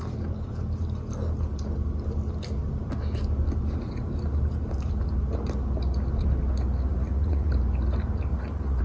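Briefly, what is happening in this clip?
A person chewing and biting mouthfuls of a soft cheeseburger slider, with many small wet mouth clicks, over a steady low hum.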